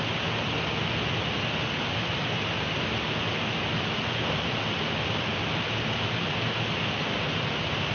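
Steady faint hiss of room tone and microphone noise, with no distinct sound events.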